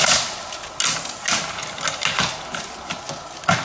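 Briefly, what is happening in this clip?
Footsteps crunching on fallen leaves and twigs along a forest track, heard as irregular crackles and snaps.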